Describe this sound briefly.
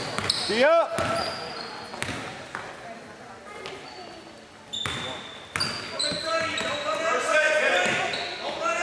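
Indoor basketball game sounds on a hardwood gym court: the ball bouncing as players dribble, sneakers squeaking in short sharp chirps, and spectators' voices throughout.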